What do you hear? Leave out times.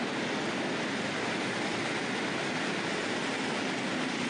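Steady background hum of city traffic.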